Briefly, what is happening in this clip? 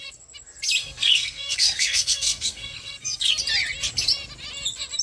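A flock of zebra finches calling: many short, high chirps overlapping almost without pause.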